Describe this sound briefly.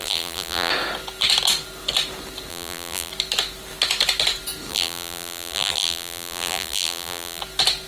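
Typing on a computer keyboard: irregular key clicks, a few at a time with short gaps, over a steady faint hum.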